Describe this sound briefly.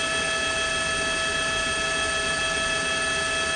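Steady helicopter noise picked up aboard the aircraft: an even drone of engine and rotors with several high, steady whining tones over it that never change.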